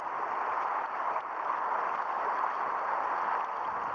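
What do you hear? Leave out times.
Surf breaking over shallow rocks, heard underwater: a dense rush of churning water and bubbles, broken by a few sudden brief drops.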